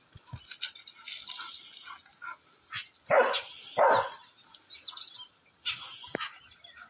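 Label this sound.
dog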